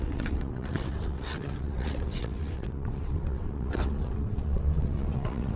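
Rustling, scraping and light knocks as a paper plate, a cardboard pizza box and aluminium soda cans are handled, over a steady low rumble.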